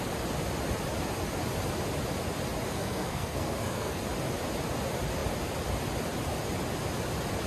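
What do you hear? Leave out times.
Fast, swollen creek rushing in churning white water: a steady, even rushing noise.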